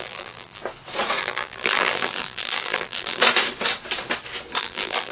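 Scissors cutting through a sheet of green construction paper in a run of short, quick snips, thickest from about two seconds in.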